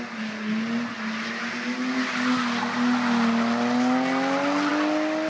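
BMW E30 325i's 2.5-litre straight-six held high in the revs while drifting, over the squeal of the rear tyres spinning on the asphalt. The engine note climbs slightly, then falls away sharply near the end.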